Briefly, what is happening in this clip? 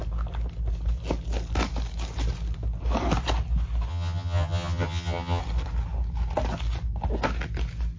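Plastic shrink-wrap and foil trading-card packs crinkling and tearing, a run of irregular rips and rustles as a card box is unwrapped and its packs are ripped open.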